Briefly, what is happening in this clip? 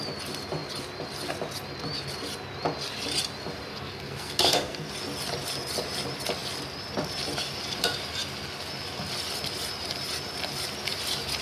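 Steel ladle stirring rice flour into thick, hot jaggery syrup in a stainless steel pot, scraping and knocking irregularly against the pot's sides and bottom, over a steady hiss.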